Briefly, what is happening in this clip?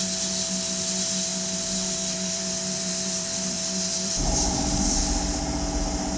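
Sandblasting gun in a blast cabinet hissing steadily as abrasive is blasted onto a rusty steel pincer handle, with a steady hum underneath.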